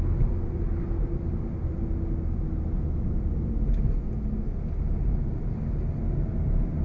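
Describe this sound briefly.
2016 VW Golf VII GTI Performance's 2.0-litre turbocharged four-cylinder running at light, steady cruise, mixed with road and tyre rumble. The engine note shifts slightly in pitch as the car eases off and picks up speed.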